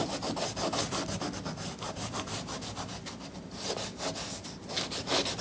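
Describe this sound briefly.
The side of a crayon rubbed back and forth across paper in quick, even strokes, shading in a broad area of colour.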